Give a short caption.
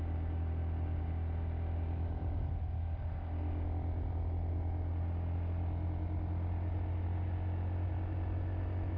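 Honda Monkey's single-cylinder four-stroke engine running steadily under way.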